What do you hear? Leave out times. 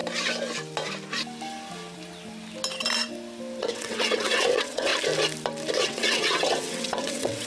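A metal ladle scrapes and clicks against a steel wok.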